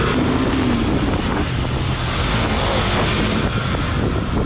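Wind buffeting the microphone of a moving motorcycle, with the bike's engine running underneath as it rides along.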